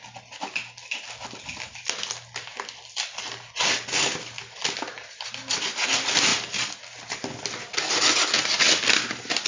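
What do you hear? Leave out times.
Brown paper and cardboard packaging of a mailed parcel being torn open and crinkled by hand, in irregular runs of ripping and rustling with short pauses.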